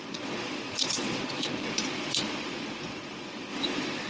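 Small paper cut-outs being handled and snipped with scissors at a desk: a few short, crisp snips and rustles, the loudest a little past the middle.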